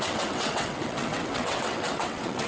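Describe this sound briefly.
R211A subway train pulling out of an elevated station.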